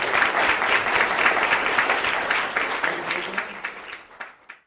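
Audience applauding, fading over the last couple of seconds and cutting off near the end.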